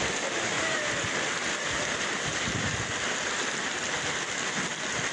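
Heavy rain pouring down, a steady dense hiss.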